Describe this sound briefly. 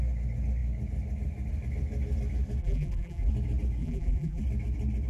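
1959 Chevrolet Impala's big-block V8 idling steadily through its exhaust, a deep even rumble with no revving.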